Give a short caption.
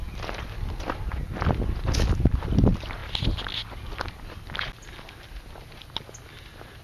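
Car driving slowly, its low road and engine rumble heard from inside the cabin.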